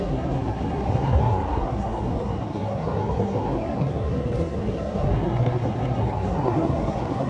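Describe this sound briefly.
Go-kart running at speed around the track, heard from the driver's seat: a steady, loud rumble of the drive and tyres. A faint whine rises and falls a few times through the corners.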